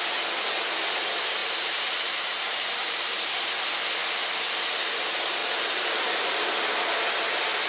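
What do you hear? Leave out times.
Aerogommage gun blasting a wooden kitchen cabinet door with compressed air and fine abrasive: a steady, loud hiss, stripping the old finish off the wood.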